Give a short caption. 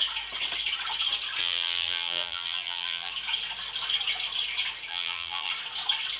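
Hands rummaging through aspen wood shavings and shifting a hide box in a plastic reptile tub: soft scattered rustling and crackling over a steady background hiss.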